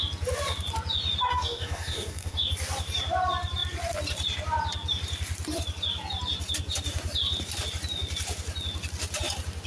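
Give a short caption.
Dry sand-cement lumps crushed and crumbled by hand, the gritty sand crunching and pouring through the fingers. A steady low hum and many short high chirps run underneath.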